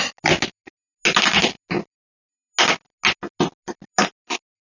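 Light clicks and taps of a OO-gauge model locomotive being handled and set onto the track by hand, with a quick run of small ticks about three seconds in.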